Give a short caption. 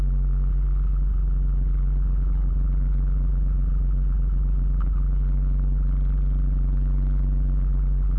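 Motorboat engine running steadily at towing speed, with the wake rushing behind the stern.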